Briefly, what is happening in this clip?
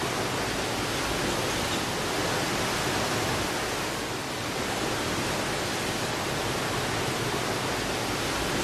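Steady rushing noise of wind and distant sea.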